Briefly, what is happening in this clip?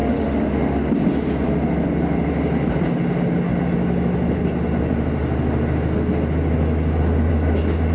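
KiHa 54 diesel railcar running along the track, heard from its rear cab.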